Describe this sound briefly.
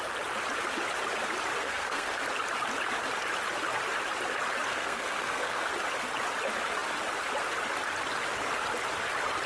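Steady even hiss of background noise, with a few faint scattered ticks.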